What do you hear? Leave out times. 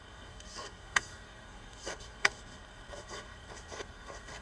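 A fingertip rubbing back and forth over a tabletop and a small raised black block: soft swishes of skin sliding on the surface, and about seven sharp, irregularly spaced clicks as the finger strikes the block.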